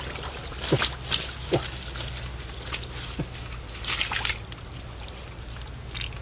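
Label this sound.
mud digging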